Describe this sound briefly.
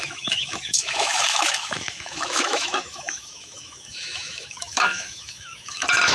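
Shallow pond water sloshing and splashing in irregular spells.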